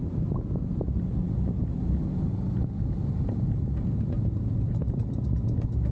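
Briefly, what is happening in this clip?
Honda CBR500R motorcycle's parallel-twin engine running steadily while riding, with wind noise on the microphone.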